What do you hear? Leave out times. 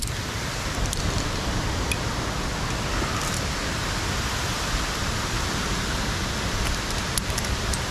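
Steady rush of a waterfall close by, an even hiss of falling water with a few faint clicks.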